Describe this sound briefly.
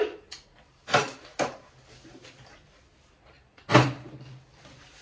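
Plastic water bottle flipped and landing on a table with sharp thuds.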